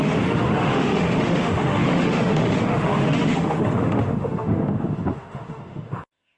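Train passing directly over a camera on the track ballast: a loud, steady noise of the cars and wheels going overhead with wind on the microphone. It eases off as the last car clears, then cuts off abruptly near the end into near silence.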